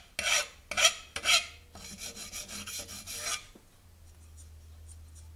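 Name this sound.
file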